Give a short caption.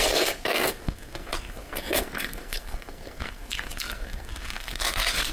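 Close-miked eating: wet biting and chewing of braised lamb shank meat.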